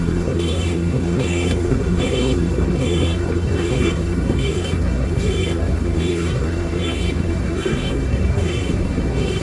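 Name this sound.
reversing alarm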